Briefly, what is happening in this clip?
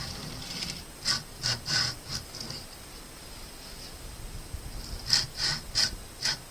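Homemade aluminium-profile CNC machine making test moves: the stepper motors drive the carriage along its linear rails with a gritty, rasping hum. It runs in short stretches that start and stop.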